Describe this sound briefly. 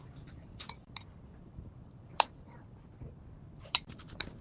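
Metal spoon clinking against a glazed ceramic bowl while mixing rice: a few separate clinks.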